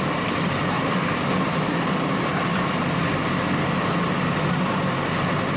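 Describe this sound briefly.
JCB backhoe loader's diesel engine running steadily while its backhoe arm digs, with no change in pitch or level.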